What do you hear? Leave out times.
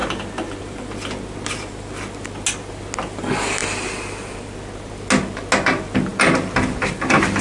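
Screwdriver turning screws out of a Teka oven's sheet-metal panel, with irregular small metallic clicks, taps and scrapes as screws and parts are handled. A faint steady low hum runs underneath.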